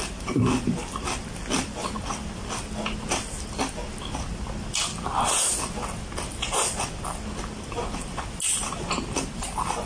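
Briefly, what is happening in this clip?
A person chewing a mouthful of rice and chicken adobo: quiet wet mouth clicks and smacks.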